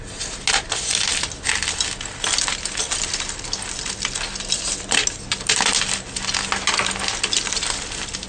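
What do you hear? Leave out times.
Gym chalk blocks crushed and squeezed by hand, crumbling into powder with a soft crunch and many irregular sharp crackles.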